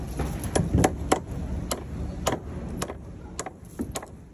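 Framing hammer striking wooden formwork: about ten sharp knocks at uneven intervals.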